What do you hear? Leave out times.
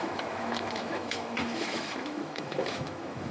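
Light clicks and knocks of hard objects as the plastic hockey visor is lifted out of a steel pot of hot dye and set down on the counter.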